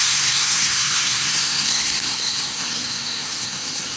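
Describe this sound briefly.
N-gauge model train, a Greenmax Meitetsu EL120 electric locomotive set, running past on the track.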